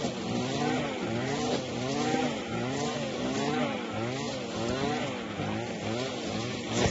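Engine string trimmer running, its pitch rising and falling about twice a second as it cuts grass, with a short knock near the end.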